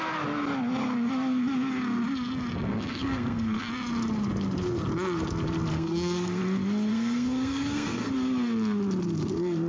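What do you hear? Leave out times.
VW Polo S2000 rally car's two-litre four-cylinder engine revving hard, its pitch rising and falling through the corners.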